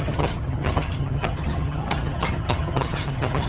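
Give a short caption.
Narrow-gauge steel hopper cars rolling slowly past close by: a steady low rumble with many irregular clicks and clanks from the wheels and couplings, growing a little louder as the cars come alongside.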